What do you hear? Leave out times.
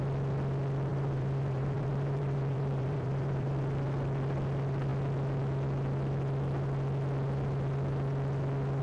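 Helicopter engine and rotor running steadily, heard from inside the cabin: a loud, constant drone with a strong low hum that does not change.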